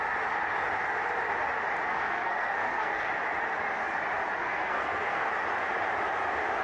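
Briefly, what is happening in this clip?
Football stadium crowd roaring at a goal, loud and steady throughout.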